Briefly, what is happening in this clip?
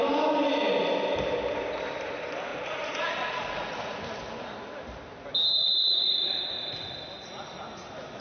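Voices calling out in a large echoing sports hall.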